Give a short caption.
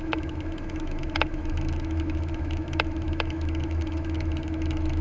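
Inside a moving car.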